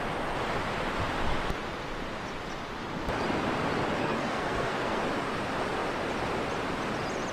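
Steady outdoor wind-and-surf noise: wind rumbling on the microphone over the even wash of distant surf at low tide, with a brief gust about one and a half seconds in.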